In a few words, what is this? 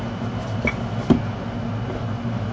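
tiles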